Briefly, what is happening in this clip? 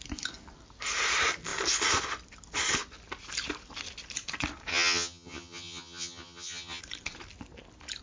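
Close-miked eating of snow crab: crab leg meat being worked out of the shell and eaten, with wet chewing and biting sounds and scraping against the shell, in several loud bursts.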